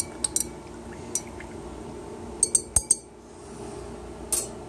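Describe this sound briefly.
Glass stirring rod clinking against the inside of a glass beaker while liquid is stirred.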